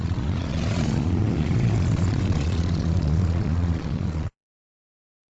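Motorcycles of a club ride passing on the road, their engines running as a loud, rough rumble. The sound cuts off abruptly about four seconds in.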